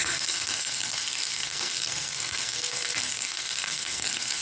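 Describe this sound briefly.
Crushed coriander seeds, fennel, ginger and chopped green chillies sizzling in hot mustard oil in a frying pan: a steady hiss with many fine crackles.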